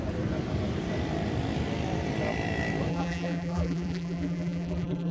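Steady road-traffic noise with a motor vehicle passing by, louder in the middle, under faint voices of people nearby.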